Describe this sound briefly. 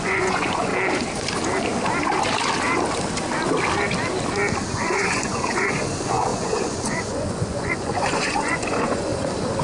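Waterfowl calling, faint.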